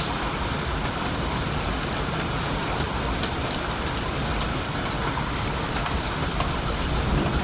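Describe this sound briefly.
Steady rain falling during a thunderstorm, drops pattering close by, with a low rumble of thunder underneath.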